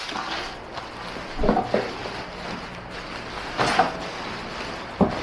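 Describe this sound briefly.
Bubble wrap and plastic bag rustling and crinkling as a package is unwrapped by hand, with several sharper crackles or knocks.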